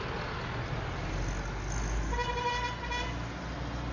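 Diesel dump truck rumbling past with its engine running, and a truck horn sounding once for about a second, a little over two seconds in.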